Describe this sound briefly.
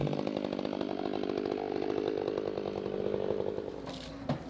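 Gas chainsaw revving up and cutting through a walnut trunk at full throttle.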